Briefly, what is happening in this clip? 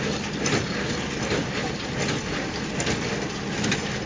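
Small square baler working behind a John Deere tractor.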